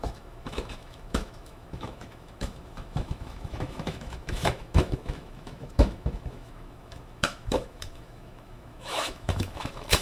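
Cardboard trading-card mini boxes being lifted out of a hobby box and set down on a table, with scattered taps and knocks. About eight and a half seconds in comes a stretch of rustling and tearing as the wrapping of one mini box is opened.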